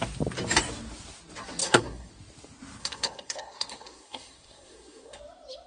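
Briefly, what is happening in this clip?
Clunks and clicks from the levers of a Belarus MTZ-80 tractor being worked in the cab, the engine not yet running.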